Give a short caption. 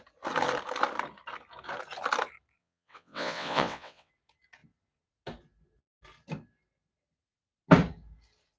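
Hands rummaging among parts and handling objects while fetching an igniter board.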